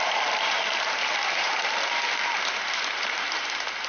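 Live audience applauding, the clapping fading away gradually.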